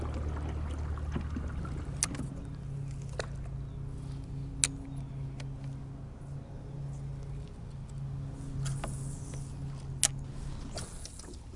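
A steady low mechanical hum that steps up in pitch about two and a half seconds in and fades near the end, with a few sharp clicks.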